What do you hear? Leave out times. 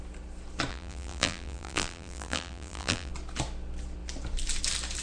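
Plastic trading-card pack wrapper crinkling as it is torn open.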